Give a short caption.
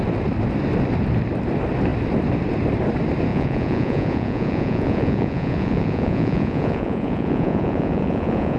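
Wind rushing over the microphone of a camera riding on a mountain bike coasting fast downhill on a dirt road: a steady, loud, low rumble.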